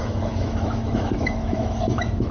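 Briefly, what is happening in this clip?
Felt-tip marker writing words on a board: a string of short, faint strokes and small squeaks over a low steady hum.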